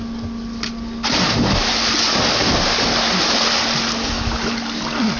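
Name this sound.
pool splash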